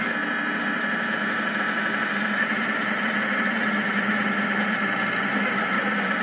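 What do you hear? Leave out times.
Rostock delta 3D printer printing, its stepper motors and fans making a steady whirring hum.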